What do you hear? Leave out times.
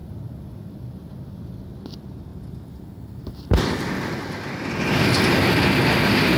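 Cotton ginning plant machinery running with a loud, steady mechanical noise.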